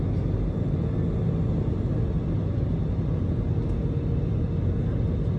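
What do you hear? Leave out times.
Jet airliner cabin noise by the wing during descent to land: a steady loud rush of turbofan engine and airflow with a steady humming tone running through it.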